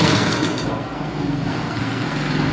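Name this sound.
sewing machine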